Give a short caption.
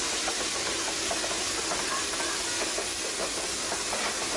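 Steady hiss of steam from a Baldwin 0-6-2T steam tank locomotive standing with steam up, with a few faint clicks early on.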